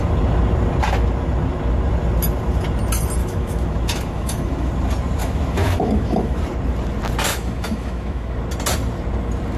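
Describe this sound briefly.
Hyundai Trago 380 heavy truck's six-cylinder diesel engine running with its repaired turbocharger: a low steady rumble with scattered irregular clicks. After a cut, heavy trucks run steadily in a yard.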